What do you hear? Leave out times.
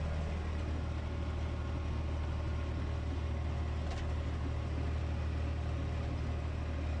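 UTB Universal 445 DT tractor's diesel engine running steadily at a constant speed, heard from inside the cab.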